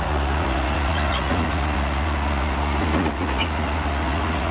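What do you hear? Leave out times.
Bobcat S130 skid-steer loader's diesel engine running steadily at close range as the machine manoeuvres by the gravel pile, a deep, even rumble that holds its pitch.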